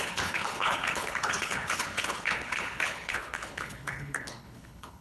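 A small group applauding with scattered hand claps, thinning out and fading away over about four seconds.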